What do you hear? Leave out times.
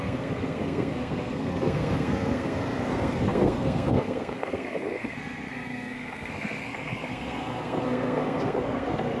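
Concrete pump truck's engine running at a steady pitch, with wind buffeting the microphone in gusts.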